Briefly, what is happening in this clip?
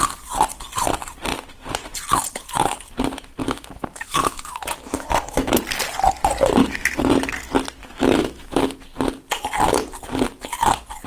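Close-miked biting and chewing of hard frozen purple ice balls.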